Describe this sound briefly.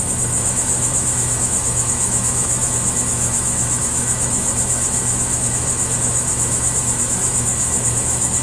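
Steady high-pitched insect chorus, a continuous trilling drone that does not change, with a faint low hum underneath.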